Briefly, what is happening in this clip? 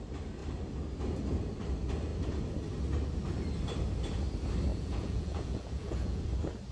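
R68A subway train approaching and running past on an elevated steel track, rumbling, with rapid clicks of the wheels over the rail joints.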